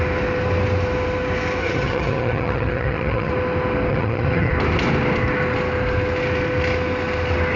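Steady machinery hum with a constant pitched tone running throughout, with a sharp knock about four and a half seconds in and a brief clatter just after.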